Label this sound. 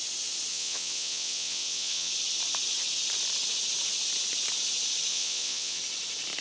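insects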